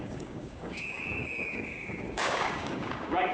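Starting gun fired for a running race: a single sharp shot with a brief echo, preceded by a steady high tone held for about a second and a half.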